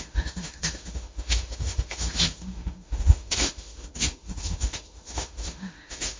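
Footsteps crunching and rustling through dry fallen leaves on a forest path, an irregular run of short strokes about two a second.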